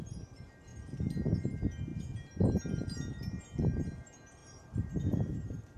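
Wind chimes tinkling, with many short high pings and a few notes that ring on. Under them come repeated short rustling bursts of snow as a rabbit digs, the loudest a little over halfway in.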